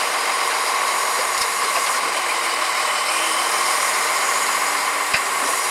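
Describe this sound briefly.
Crane truck's diesel engine running steadily while the crane lifts a small car, with a faint steady whine.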